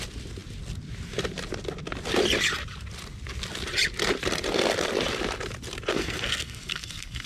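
Hands rummaging in a backpack: fabric and gear rustling and a plastic food wrapper crinkling, in irregular bursts with small clicks and scrapes.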